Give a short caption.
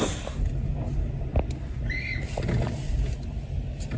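Heavy highway traffic, cars and trucks rushing past.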